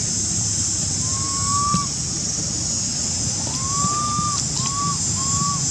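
Steady high-pitched insect drone over a low rumbling background, with several short arching call notes: one about one and a half seconds in, then four in quick succession in the second half.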